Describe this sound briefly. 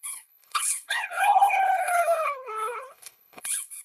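Pomchon puppy howling at a squeaky toy as it is squeezed again and again. A long steady howl opens, and three more howls slide down in pitch.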